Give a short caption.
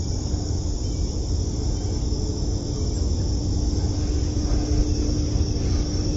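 Steady chorus of insects in the woods: a continuous high shrill trilling with no break.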